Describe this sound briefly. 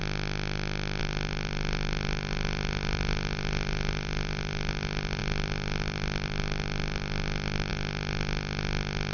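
Steady electrical hum and hiss with no programme sound: the audio track of this Betamax tape transfer is blank.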